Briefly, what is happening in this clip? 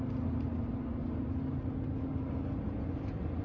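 Vintage electric tram running along the track, heard from inside its cab: a steady low rumble of the wheels on the rails with a constant hum from the running gear, and a few faint ticks.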